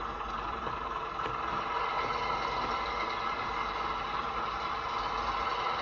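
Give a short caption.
Sound-fitted Bachmann Class 117 DMU model playing its recorded diesel engine idle through the model's small onboard speaker, a steady running sound without change.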